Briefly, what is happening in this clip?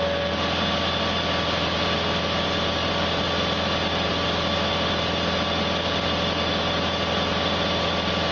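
Tracked skid steer's engine running steadily with its Fecon hydraulic forestry mulcher drum spinning free, a steady whine over the engine drone.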